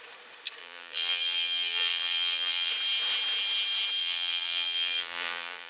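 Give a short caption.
Milling machine running while drilling holes in a metal plate.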